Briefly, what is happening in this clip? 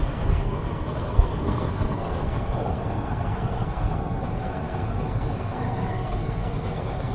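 Canister gas torch flame hissing steadily as it heats a stainless motorcycle exhaust pipe to give it a blue-purple titanium-like heat tint, with a few light knocks.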